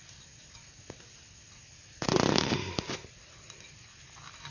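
Hand handling noise: a brief rasping rustle about two seconds in, with a few faint clicks around it, as thin string is pulled tight and knotted around a glass beer bottle's neck.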